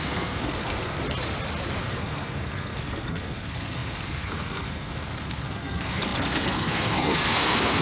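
Steady hiss of small waves washing on a beach, with a low wind rumble on the microphone. It swells louder from about five and a half seconds in.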